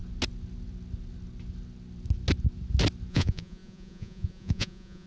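A steady low electrical hum, as from aquarium equipment, with a handful of sharp clicks or taps, most of them bunched together between about two and three seconds in.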